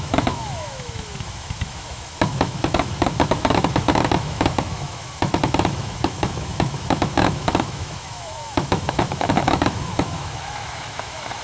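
Fireworks display: bursting aerial shells and dense strings of crackling pops, coming in clusters of a second or two with quieter gaps between.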